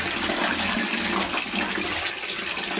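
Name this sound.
running water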